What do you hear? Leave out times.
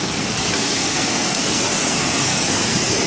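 A small woodland stream cascading over rocks with a steady rush of water, growing gradually louder.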